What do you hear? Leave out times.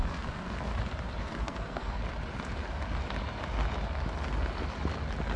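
Steady rain pattering, with many small drop ticks.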